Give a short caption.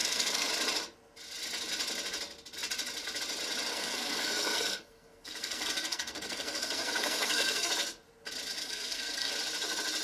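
Gouge cutting the base of a wet, green-wood bowl spinning on an electric lathe: a hissing shear of shavings in about ten passes, each broken by a short pause.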